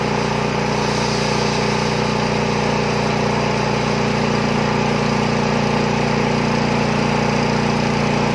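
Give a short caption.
Bandsaw mill running steadily under load as its band blade cuts through a hardwood burl on a log.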